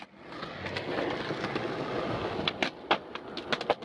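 Skateboard wheels rolling steadily on a concrete sidewalk, followed over the last second and a half by a run of sharp clicks and knocks.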